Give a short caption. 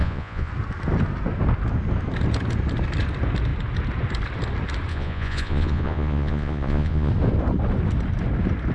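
Wind buffeting the microphone while riding a bicycle, a steady low rumble with many scattered clicks and rattles.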